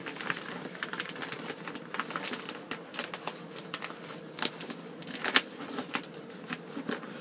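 Nonwoven fabric and a plastic lining rustling and crinkling as a sewn cover is turned right side out by hand, with irregular soft crackles and a couple of louder crinkles just past the middle.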